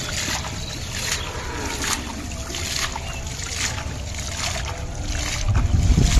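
Shallow water splashed by hand, a splash about once a second, as a man flings water toward a triangular hand net to drive fish into it. Near the end a low rumble of wind on the microphone grows louder.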